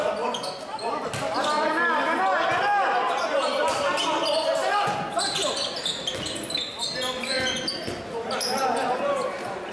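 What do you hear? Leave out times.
Indoor handball play in a large echoing hall: the ball bouncing on the wooden court with scattered thuds, under ongoing shouts and calls from players and people around the court.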